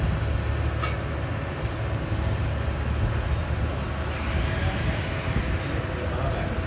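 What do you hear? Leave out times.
Neway crankshaft grinding machine running, its grinding wheel working a crankshaft journal under flowing coolant: a steady low machine hum with a splashing hiss.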